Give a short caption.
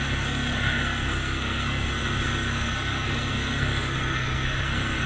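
ATV engine running steadily as the machine is ridden along a rough dirt trail.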